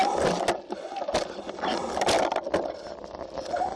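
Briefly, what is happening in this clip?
Mountain bike rolling over stone paving, picked up by a bike-mounted camera.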